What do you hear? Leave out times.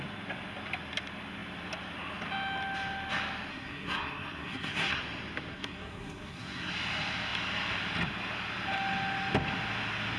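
Inside the cabin of a 2016 Dodge Grand Caravan with its 3.6-litre V6 running in Drive.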